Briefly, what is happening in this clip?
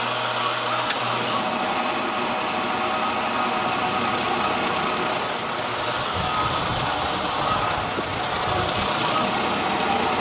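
Milling machine running on power feed, its cutter taking a light facing pass across the mating surface of a Harley-Davidson Ironhead Sportster cylinder head: a steady machine drone with cutting noise.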